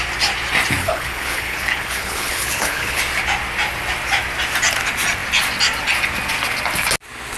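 Belgian shepherd puppy panting, with scattered short clicks and scuffs as the puppies move around close by.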